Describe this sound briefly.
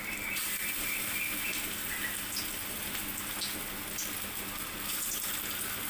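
Masoor dal pakoras deep-frying in hot oil in a karahi: steady sizzling and bubbling with many small crackles.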